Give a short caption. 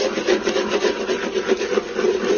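Rapid, scratchy rubbing of a glue tube's nozzle across paper and wood as glue is spread to stick sandpaper onto a sanding disc.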